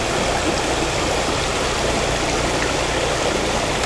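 Shallow mountain creek running over rocks: a steady rush of flowing water.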